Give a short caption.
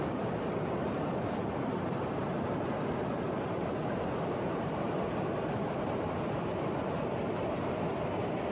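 Steady rush of a mountain river running over rocks in shallow rapids.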